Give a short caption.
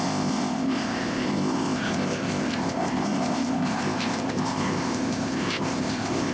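Pickup truck engines revving and running, their pitch rising and falling over one another.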